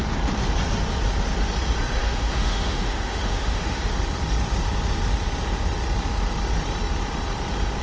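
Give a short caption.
A passing train rumbling steadily, heard over a GSPSCN dual-cylinder 12 V portable air compressor that keeps running as it inflates a truck tyre.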